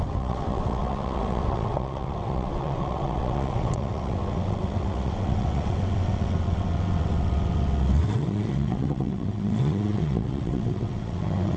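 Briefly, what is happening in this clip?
1995 Ford F150's 302 V8 exhaust, heard from outside the moving truck with the exhaust cutout closed, running at road speed over road and wind noise.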